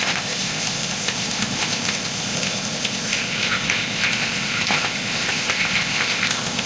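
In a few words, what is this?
frying pan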